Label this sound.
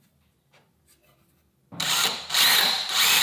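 cordless drill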